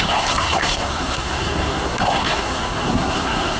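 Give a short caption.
Shallow river water splashing and trickling as hands grope along the bottom.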